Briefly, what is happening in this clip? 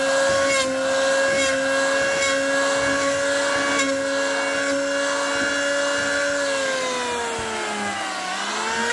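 Handheld electric power tool working wood, its motor whine dropping in pitch under load and climbing back several times. The sound cuts out sharply a few times and spins back up after one of the breaks.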